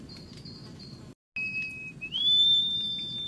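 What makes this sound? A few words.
insect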